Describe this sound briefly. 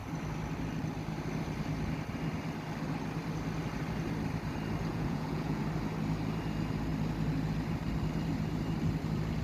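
Diesel engine of an IMER R23DA spider lift running steadily while its hydraulic boom is raised.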